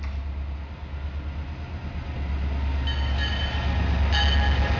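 CSX GP40-2 diesel locomotive, with its EMD 16-cylinder 645 engine, approaching and passing with a deep engine rumble that grows louder. About three seconds in, its horn starts sounding in short blasts.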